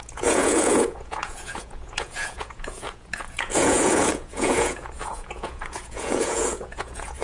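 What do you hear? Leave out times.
A person eating noodle soup close to the microphone: several loud slurps of wheat noodles and broth from a small bowl.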